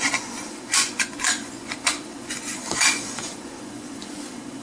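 Small metal and plastic parts of a dishwasher's wiring junction box clicking and tapping as the cover is fitted back together: a handful of sharp clicks, the loudest about three seconds in, over a faint steady hum.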